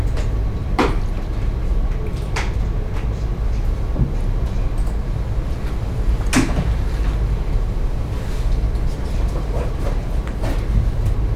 Short 10-minute meditation in the 'Silent Space' of the library at Oxford Brookes University (spaced pair of Sennheiser 8020s with SD MixPre6).
Oxford, UK, 4 February 2019, ~15:00